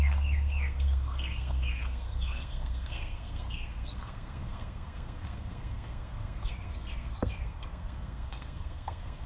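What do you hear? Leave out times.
Small birds chirping in quick runs of short, repeated calls.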